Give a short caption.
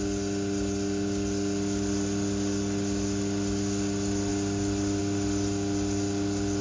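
Electric potter's wheel running, giving a steady low electrical hum made of several even tones that does not change.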